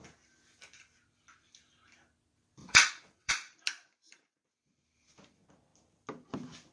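Three sharp clicks about half a second apart, a little over two and a half seconds in, the first one longest, then faint rustling and shuffling near the end.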